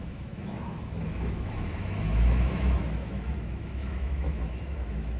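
A low rumble that swells to its loudest about two and a half seconds in, then eases off again.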